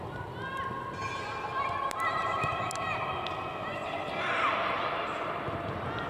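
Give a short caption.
Unclear shouting from several voices, players and coaches calling across a football pitch in a large indoor hall, with the hall's echo.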